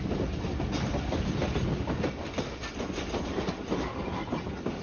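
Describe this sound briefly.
Passenger train coach rolling along, its wheels clacking over rail joints above a steady rush of rolling noise and wind, heard at an open door or window of the coach.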